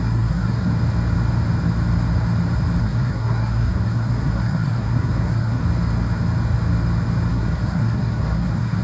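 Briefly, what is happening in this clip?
A steady low machine hum with no speech.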